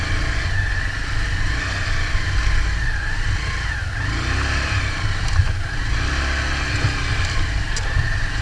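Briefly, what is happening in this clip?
Motorcycle running along at low speed: a steady low engine rumble mixed with wind on the microphone.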